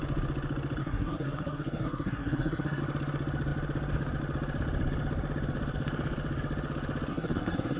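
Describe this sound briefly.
KTM 350 EXC-F dirt bike's single-cylinder four-stroke engine running steadily as the bike is ridden along.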